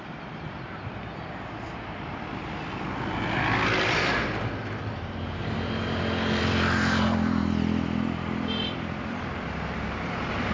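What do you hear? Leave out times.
Road traffic.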